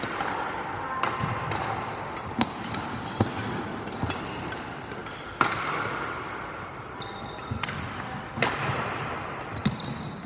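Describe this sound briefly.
Badminton rally: sharp strikes of rackets on the shuttlecock at irregular intervals, with short high squeaks of shoes and footfalls on the court.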